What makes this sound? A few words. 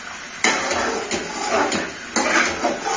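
spatula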